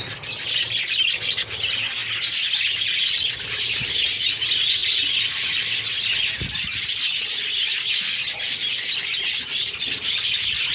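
A flock of budgerigars chattering and chirping without a break, with a brief cut-out near the end.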